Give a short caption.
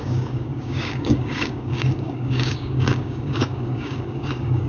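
Freezer frost crunching as it is chewed and scraped up with a metal spoon.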